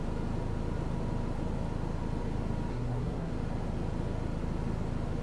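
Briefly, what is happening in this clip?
Steady low rumble of a motor vehicle engine running, with a faint steady whine over it.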